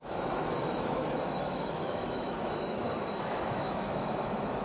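Steady mechanical din of radio-controlled model trucks, tractors and excavators running on a dirt course, with a thin, steady high whine running through it. The noise carries the echo of a large hall.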